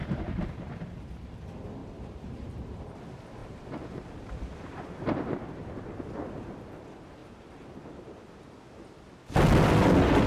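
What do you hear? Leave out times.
Thunder from a nearby thunderstorm rolling and rumbling in several waves, over a steady hiss of rain.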